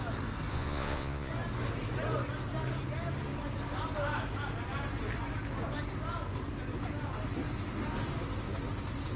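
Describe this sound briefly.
A crowd of dirt bike and ATV engines running together at idle, a steady low drone.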